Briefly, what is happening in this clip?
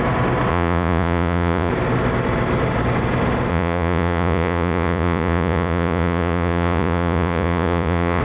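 Engine of a motorized outrigger boat (bangka) running steadily under way, a loud even note with a low hum.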